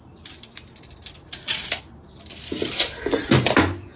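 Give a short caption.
Handling noise of a short ash board on a metal table saw top: a few scrapes and light knocks as it is turned over and laid down.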